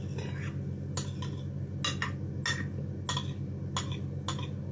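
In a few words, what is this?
cutlery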